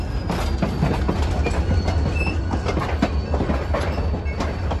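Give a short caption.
Budd Rail Diesel Car's diesel engine running with a low rumble as the self-propelled car rolls slowly toward and past, with many clicks from its wheels on the track.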